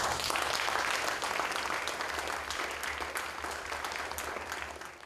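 Audience applauding, starting at once at full strength and slowly tapering off before it stops abruptly near the end.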